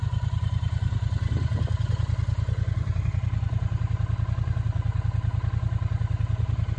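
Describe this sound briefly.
Triumph Bonneville T120's 1200 cc parallel-twin engine idling steadily, with an even low rumble.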